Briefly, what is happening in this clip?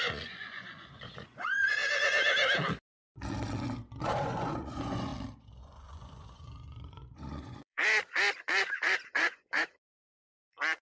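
A string of different animal calls.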